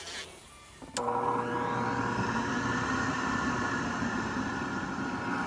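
Electric nail drill with dust extraction switched on about a second in, then running with a steady hum.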